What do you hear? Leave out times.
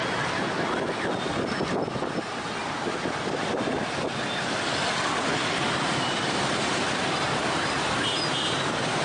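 Dense city traffic.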